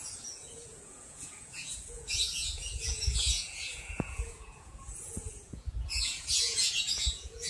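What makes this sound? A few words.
lovebird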